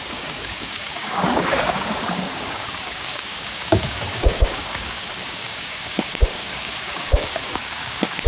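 Rain hissing steadily, with a swish about a second in and a scatter of short, sharp knocks through the second half.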